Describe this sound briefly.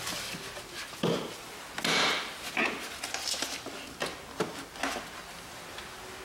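Irregular sharp knocks and clicks of hard plastic as the air intake duct and air-filter housing of a Hyundai Accent engine are worked loose by hand.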